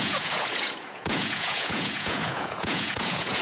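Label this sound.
pistol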